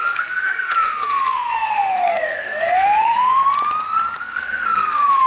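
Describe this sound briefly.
Police car siren wailing in slow sweeps.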